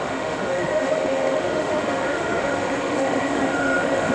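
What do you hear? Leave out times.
Maroon JR West 103 series electric train moving along the platform track: a steady run of motor and wheel noise with a few steady whining tones.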